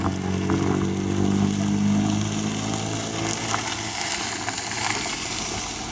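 A motor vehicle's engine running, loudest for the first three seconds and then fading away.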